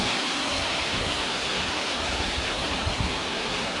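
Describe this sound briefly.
Steady, even outdoor hiss with no distinct source.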